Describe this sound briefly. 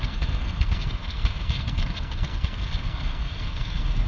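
Steady wind rush buffeting the camera microphone on a road bike descending at speed, a heavy low rumble with a hiss of tyres on asphalt over it.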